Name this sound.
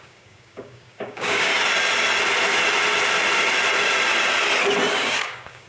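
cordless drill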